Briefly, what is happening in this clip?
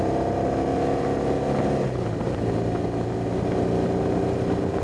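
BMW R 1200 GS boxer-twin engine running under way, its pitch rising and falling as the rider speeds up and eases off, with a couple of sudden drops in pitch.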